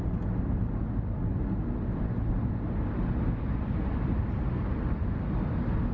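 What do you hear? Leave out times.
A car driving at speed: steady tyre, road and engine noise, heard from inside the cabin.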